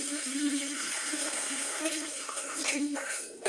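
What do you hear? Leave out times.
Boiled dal being scooped and poured from a steel pot into a kadai of fried vegetables, a steady wet splashing hiss.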